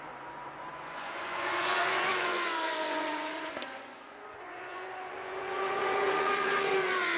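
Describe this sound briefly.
Lamborghini Huracán Super Trofeo EVO race car's 5.2-litre naturally aspirated V10 at high revs. The engine note climbs, falls away.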